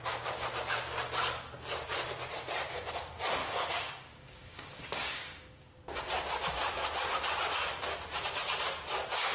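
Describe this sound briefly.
Paintbrush scrubbing paint onto a stretched linen canvas in quick back-and-forth strokes, in several runs broken by short pauses.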